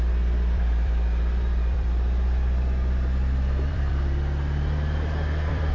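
Jeep Wrangler's engine running at steady low revs as the vehicle crawls up a dirt trail, a loud low drone that shifts slightly in pitch near the end.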